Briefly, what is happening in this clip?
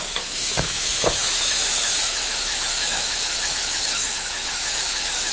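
Paint spray gun spraying the siding.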